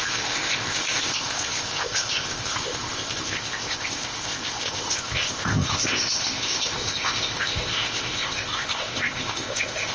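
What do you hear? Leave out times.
Steady rain falling.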